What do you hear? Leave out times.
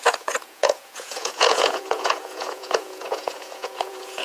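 Dry kudzu starch chunks bitten and chewed close to the microphone.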